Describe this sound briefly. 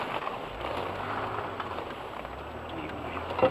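Off-road 4x4 driving slowly along a muddy, rutted forest track, heard from inside the cabin: a low engine hum under a steady wash of tyre and mud noise.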